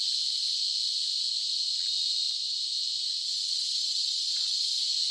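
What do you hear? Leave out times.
Cicadas singing: a continuous, loud, high-pitched shrill buzz that holds steady without a break.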